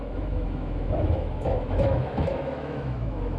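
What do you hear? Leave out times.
Red Linde counterbalance forklift's engine running and revving up and down as it works at the trailer, with a few short knocks.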